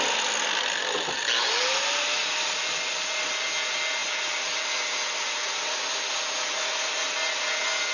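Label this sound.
power drill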